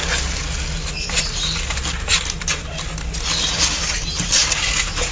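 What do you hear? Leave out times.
Kittens' claws scratching and pattering on the floor and sides of a cardboard box as they crawl about, a string of irregular light scrapes and taps.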